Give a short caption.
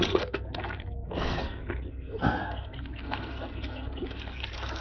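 Water sloshing and trickling, with scattered small clicks and knocks, over a steady low hum.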